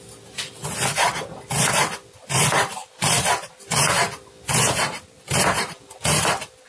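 Kitchen knife chopping an onion on a wooden cutting board: quiet, even strokes a little faster than one a second, starting about half a second in.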